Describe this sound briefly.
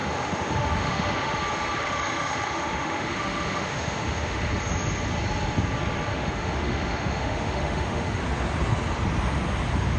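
Jet engines of a taxiing Boeing 767-300ER.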